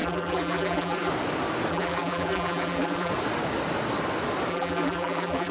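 Rushing white water of a raft ride's rapids, churning steadily over rocks in the channel.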